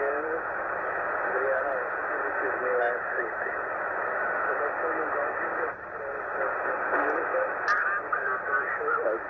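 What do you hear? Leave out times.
Tecsun PL-990x shortwave receiver in lower sideband mode being tuned by hand across the 40-meter amateur band: steady band hiss through the narrow sideband filter, with off-frequency single-sideband voices warbling in and out, too garbled to make out words.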